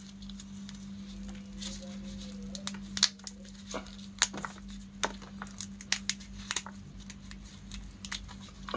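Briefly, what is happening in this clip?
Shell of a cooked giant freshwater prawn being cracked and peeled apart by hands in plastic gloves: irregular sharp cracks and snaps, over a steady low hum.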